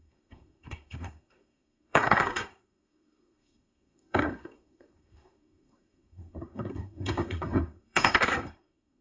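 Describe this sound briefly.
Hacksaw cutting through a steel plate clamped in a bench vise.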